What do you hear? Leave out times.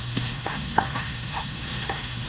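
Sliced onions, green chillies and ginger-garlic-green-chilli paste sizzling steadily in a non-stick frying pan as they are stirred.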